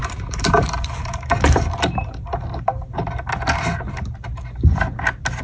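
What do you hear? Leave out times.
Hands plugging a power cable's connector into a Garmin LiveScope black box and screwing its threaded collar down by hand.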